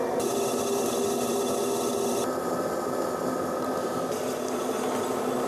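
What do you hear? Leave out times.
Electric pottery wheel humming steadily as it spins, with the wet squish and scrape of clay being worked by hand.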